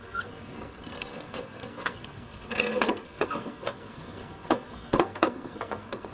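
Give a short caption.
Irregular clicks and knocks as a rubber drive belt is worked by hand onto the metal pulleys of a riding mower's cutting deck, in scattered clusters with pauses between them.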